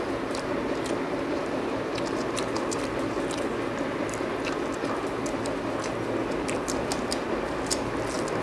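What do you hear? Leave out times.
Hand-eating from a steel plate: irregular small wet clicks of chewing and of fingers mixing rice, over a steady background hiss.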